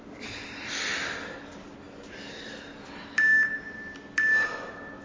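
Gym interval timer giving three short, high countdown beeps about a second apart near the end, signalling that the 40-second work interval is running out. A heavy exhale about a second in.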